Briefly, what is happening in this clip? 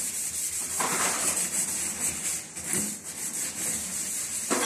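Steady scrubbing and rubbing on a hard surface during kitchen cleaning.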